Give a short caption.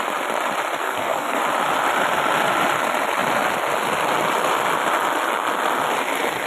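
Heavy rain falling steadily, splashing on a wet concrete rooftop terrace.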